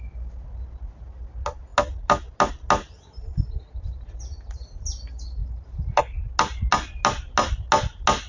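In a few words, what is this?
wood chopping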